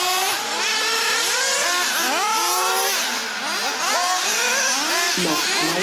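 Several 1:8 scale nitro off-road RC buggies racing together, their small two-stroke glow engines revving up and down in many overlapping rising and falling high whines.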